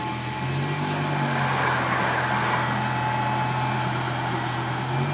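BMW M5 E60's 5.0-litre V10 idling through an RPi GT exhaust, reportedly with decatted headers, as a steady deep note. The engine speed lifts slightly about half a second in and again near the end.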